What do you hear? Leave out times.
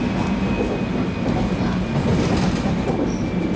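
Electric train with a VVVF inverter drive running along, heard from on board: a steady rolling rumble with a faint, even inverter tone above it.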